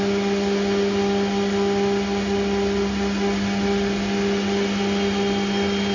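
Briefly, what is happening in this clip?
CNC router running: a constant electric whir with a strong, unchanging low hum.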